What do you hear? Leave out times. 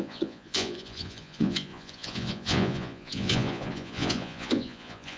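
Metal ratchet buckle of a tie-down strap being worked by hand as the strap is released: an irregular series of sharp clicks and dull knocks.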